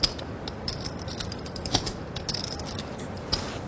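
Poker chips clicking faintly and irregularly as they are handled at the table.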